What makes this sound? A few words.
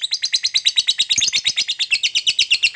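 lovebird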